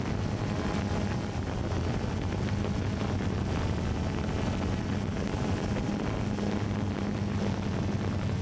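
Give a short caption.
Steady low motor hum with wind noise on the microphone, as from a camera moving fast through the air.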